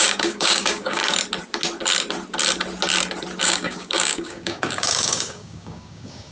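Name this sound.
ratchet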